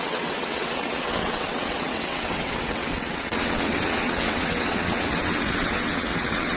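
Water cascading down a stone-block wall in a steady, loud rush. About halfway through it turns suddenly louder and fuller.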